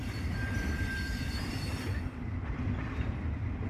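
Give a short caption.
Freight train of boxcars rolling past at steady speed: a constant low rumble of steel wheels on the rails.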